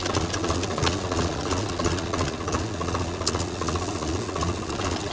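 Tractor diesel engine running steadily, a rapid even train of firing pulses.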